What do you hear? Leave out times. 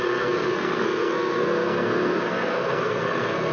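Small Honda motorcycle engine running steadily on the move, with wind rushing over the microphone.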